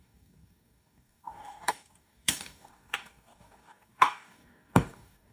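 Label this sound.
slime tapping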